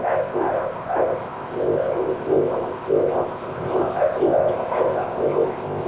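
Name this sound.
dog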